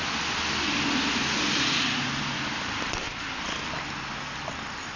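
Domestic tabby cat purring steadily close to the microphone, a low even rumble. A single sharp click about halfway through.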